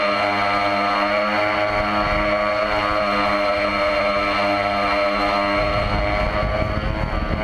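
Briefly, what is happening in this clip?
Electric motor and propeller of an RC model airplane whining steadily, heard from the camera mounted on the plane, with wind noise on the microphone.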